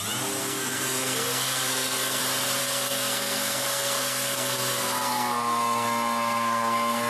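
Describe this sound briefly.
Electric sander fixed in a jig.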